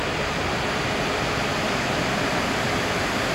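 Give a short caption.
Steady rushing noise with a faint even hum from a DB Class 141 electric locomotive creeping slowly in along the platform.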